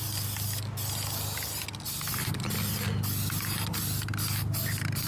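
Aerosol spray paint can hissing in a run of short bursts with brief breaks between them as paint is sprayed onto the truck's fender.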